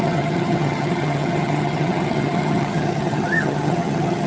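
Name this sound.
airliner cabin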